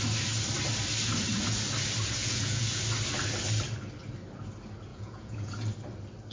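Kitchen tap running into the sink as she washes up, shut off about three and a half seconds in. A few faint clinks follow.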